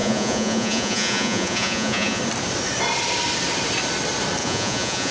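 Steady loud din of an iron foundry floor, heard as a dense rumbling noise as a ladle of molten iron on its rail trolley is pushed along the track. A low hum in it stops about two seconds in.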